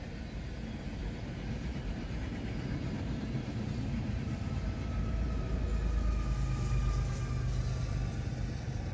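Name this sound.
freight train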